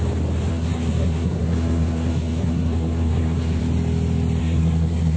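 Small ferry bumboat's engine running steadily under way, a low drone, mixed with the rush of the wake and wind on the microphone.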